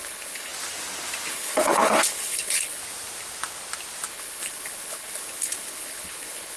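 Metal snap-fastener pliers being picked up and handled: a short clatter about one and a half seconds in, then a couple of clicks and a few light ticks as the press-stud parts and pliers' jaws are set on the fabric tab.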